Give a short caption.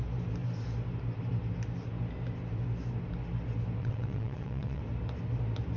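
Colored pencil scratching on paper as an area is shaded, over a steady low hum.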